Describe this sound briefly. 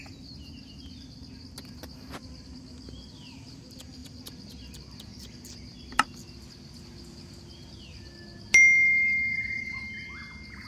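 Outdoor forest ambience: a steady high insect drone throughout.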